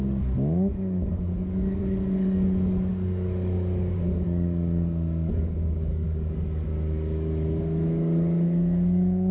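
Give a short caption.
1989 BMW E30 320i Touring's 2.0-litre M20 straight-six, heard through its Scorpion exhaust from the rear bumper.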